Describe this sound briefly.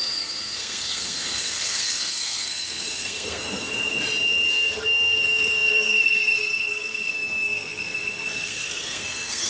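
Wheels of a CN intermodal freight train squealing against the rail on a sharp curve as the cars roll past. Several high, drawn-out squeal tones come and go and shift in pitch over the continuous rumble of the wheels.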